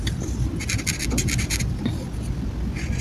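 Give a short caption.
Felt-tip marker rubbing on paper.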